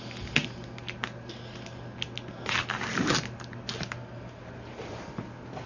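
Knife slitting and tearing packing tape along a cardboard box: scattered clicks and scrapes, with a longer tearing rasp about three seconds in.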